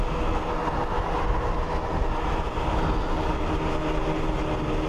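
Yuki Margherita scooter's 50cc engine, bored out to 80cc, running steadily at high revs near its top speed, with wind rushing over the microphone.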